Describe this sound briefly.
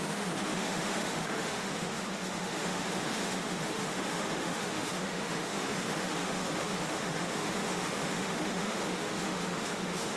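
Heavy rain pouring down.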